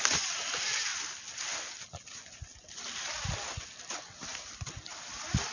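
Footsteps of a handler and a tracking dog moving quickly through thick dry leaf litter: uneven rustling and crunching of fallen leaves.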